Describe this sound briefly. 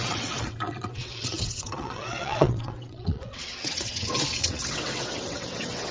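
Water running and spraying from the kitchen faucet, rinsing a dishwasher's mesh filter and the dishwasher's sump.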